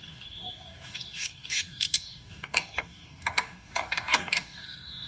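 Irregular metallic clicks and clinks of a pipe wrench being handled and fitted onto a motorcycle's exhaust pipe joint, coming in small clusters with the loudest about four seconds in, over a steady low hum.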